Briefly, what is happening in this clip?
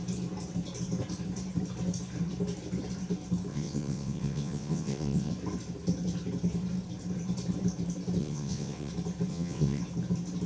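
A steady low mechanical hum, unchanging throughout, with a light scattered crackle over it.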